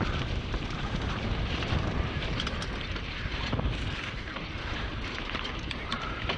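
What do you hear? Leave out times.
Mountain bike being ridden on a rough trail: wind buffeting the action camera's microphone and a steady tyre rumble, with scattered knocks and rattles from bumps.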